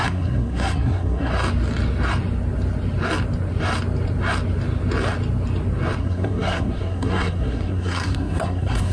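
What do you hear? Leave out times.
Close-up chewing of crunchy baked cornstarch chunks: crunchy bites with squeaky, rasping rubbing of the packed starch.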